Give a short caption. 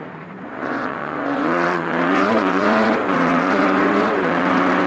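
Yamaha YZ250F dirt bike's four-stroke single-cylinder engine revving and easing off on a trail ride, the pitch climbing and falling with the throttle.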